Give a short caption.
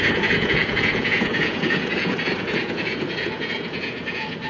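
7/8ths-scale live steam locomotive running along garden railway track: a steady hiss of steam with light clicking from the wheels on the rails, fading as it moves away.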